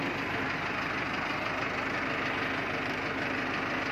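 Massey Ferguson 385 tractor's four-cylinder diesel engine running steadily.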